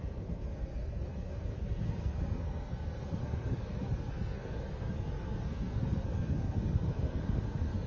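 Car moving at road speed, heard from inside the cabin: a steady low rumble of tyre and engine noise.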